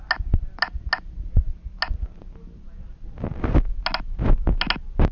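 Touchscreen keypad taps: about ten short key-press clicks, three in the first second, one near two seconds in, then a quicker run from about four seconds in, over dull low thumps.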